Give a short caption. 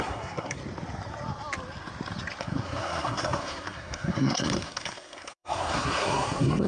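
Skateboard wheels rolling on smooth concrete, a steady rumble broken by scattered knocks of the board.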